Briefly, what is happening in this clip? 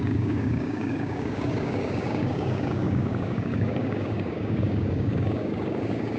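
Small racing engines of several dirt-track mini sprint cars running as they lap the oval, a steady, busy engine noise with no breaks.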